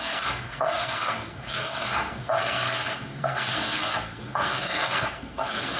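Steel card scraper pushed in repeated strokes across a hardwood board, a raspy scrape about once a second, each stroke starting with a sharp catch as the burr bites. It is taking fine shavings off the end of the board to remove drum-sander mill marks.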